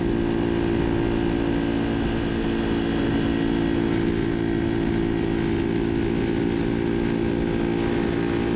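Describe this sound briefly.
Barton Volcano 50cc moped engine, fitted with a 15-tooth front sprocket in place of the stock 12-tooth, running at a steady pitch with no big changes in revs.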